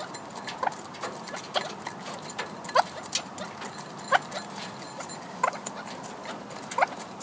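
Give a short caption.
Red-legged partridges pecking feed from a bowl.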